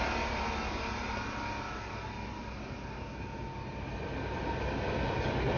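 Athens Metro train running, heard from inside the car: a steady rumble and rail noise that grows quieter for a few seconds and then rises again toward the end.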